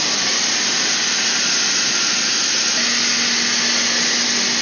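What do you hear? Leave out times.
Steady machinery hiss on a battery-cell production line, like blowing air.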